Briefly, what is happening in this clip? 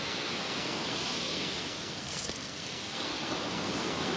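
Rough sea surf breaking and washing on a shingle beach, a steady rush of noise that swells louder in the later part, with wind buffeting the microphone.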